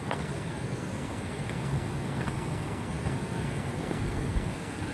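Steady rushing of a river flowing over rapids, an even wash of water noise, with one sharp click shortly after the start.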